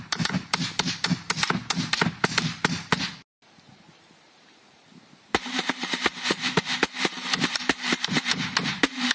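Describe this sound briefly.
Drums played fast: a dense run of stick strokes with a TAMA bass drum thumping underneath.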